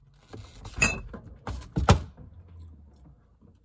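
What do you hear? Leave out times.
Knocks and clatter of things being handled in a kitchen.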